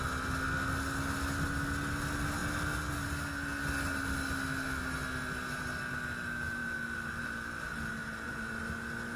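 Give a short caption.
KTM RC 390's single-cylinder engine running at highway cruising speed, heard from on the bike.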